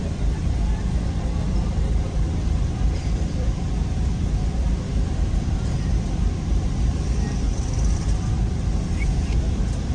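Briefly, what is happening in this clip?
Steady low rumble of a car heard from inside its cabin, sitting nearly still in heavy street traffic, with faint traffic sounds from outside.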